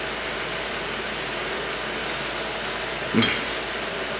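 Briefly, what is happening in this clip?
A man eating from a bowl with cutlery, over a steady room hiss.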